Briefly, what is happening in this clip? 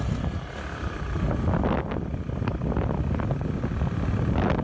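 Wind buffeting the microphone of a moving motor scooter in irregular gusts, over the low hum of the scooter's engine.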